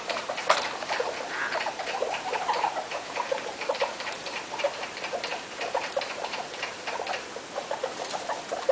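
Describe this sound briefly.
A guinea pig mother and her three young pups scurrying and foraging through scattered hay on carpet: a steady run of small clicks, ticks and rustles.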